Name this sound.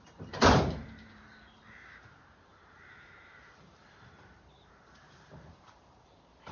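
straw bale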